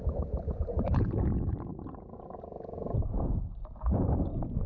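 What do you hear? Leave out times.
Muffled underwater sound from a camera held below the surface while snorkeling.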